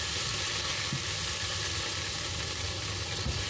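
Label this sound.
frying egg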